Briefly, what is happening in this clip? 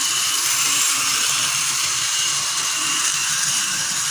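Silence.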